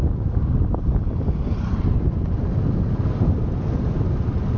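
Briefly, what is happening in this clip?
Steady, heavy wind rumbling over the microphone, with motorcycle and road noise underneath, as from a bike on the move.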